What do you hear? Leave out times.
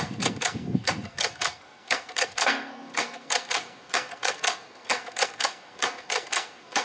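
BoomCo Halo tactical shotgun, a spring-powered pump-action foam-dart blaster, fired over and over and pumped between shots.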